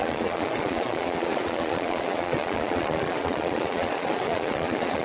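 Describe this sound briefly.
Sea waves rolling in and breaking in choppy surf, a steady continuous wash of water.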